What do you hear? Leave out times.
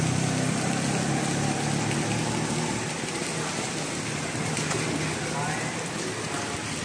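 Indistinct voices of people talking in the background over a steady noise.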